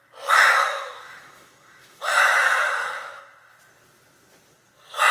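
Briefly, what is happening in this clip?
Amplified breathy gasps into a microphone, five in all, each starting sharply and fading out slowly through the PA, with no low end.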